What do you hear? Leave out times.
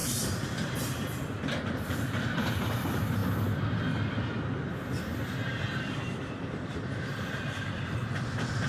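Double-stack container well cars of a CSX freight train rolling past close by.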